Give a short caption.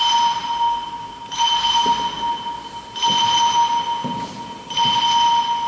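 Telephone bell ringing.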